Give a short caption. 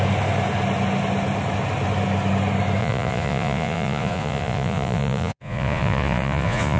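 Kubota DC-70 rice combine harvester's engine running steadily with a low hum as it harvests.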